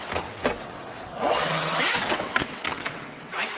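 RC monster truck's motor revving in two bursts, with its tires spinning, and two sharp knocks as the truck hits the ramp and wall.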